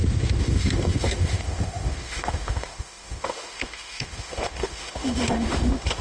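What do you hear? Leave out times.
Wind rumbling on the microphone, with faint voices or short calls coming and going and scattered light clicks.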